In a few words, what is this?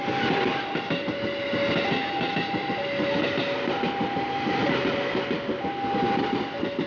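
level crossing train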